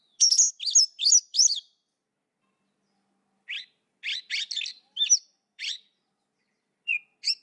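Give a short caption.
Mongolian lark singing.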